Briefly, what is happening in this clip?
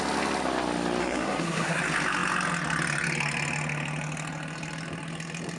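1928 Mercedes-Benz SSK's supercharged straight-six engine running as the car pulls away.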